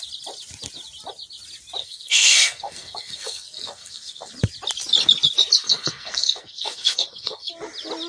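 Chickens in a yard: a steady run of fast, high peeping and clucking, with a brief rustling burst of leaves about two and a half seconds in and a longer held, lower call starting near the end.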